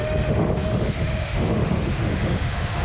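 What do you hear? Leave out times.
Zipline trolley rolling along its steel cable: a thin whine that rises slightly in pitch over a loud, steady low rumble.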